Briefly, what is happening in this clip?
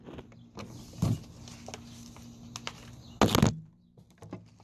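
Scattered knocks and thuds from a phone and a plastic water bottle being handled.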